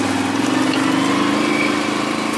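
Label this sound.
quad bike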